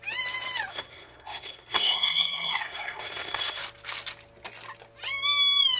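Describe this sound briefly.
A pet animal's high-pitched whining cries, about five of them, each rising and falling, with light knocks of items being set on fridge shelves between them.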